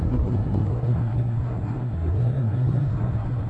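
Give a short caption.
Loud, steady low rumble of wind buffeting an outdoor camera microphone.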